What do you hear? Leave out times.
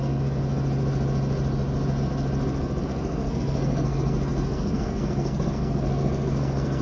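Small helicopter's engine and rotors running steadily in flight, heard from inside the cabin as a loud, even drone with a strong low hum.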